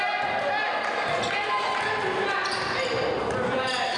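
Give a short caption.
A basketball bouncing on a gym's hardwood floor during play, with short impacts heard among crowd voices and shouts that echo in the hall.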